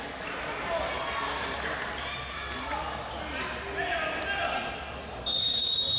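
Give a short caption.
Volleyball rally in an echoing gym.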